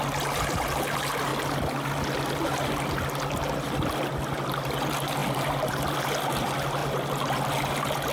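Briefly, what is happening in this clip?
Small waves lapping and splashing against shoreline rocks, a steady wash of water.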